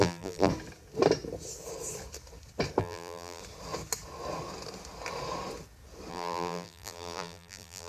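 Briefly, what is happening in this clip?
Metal clicks, knocks and scraping of a four-jaw lathe chuck being handled and spun by hand onto the lathe's threaded spindle.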